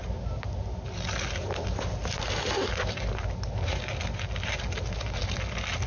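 A small pet burrowing through wood-shaving bedding: soft rustling and crinkling of the shavings with scattered sharp clicks, the loudest a little under three seconds in.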